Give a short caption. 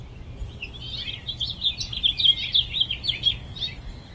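Small songbirds chirping.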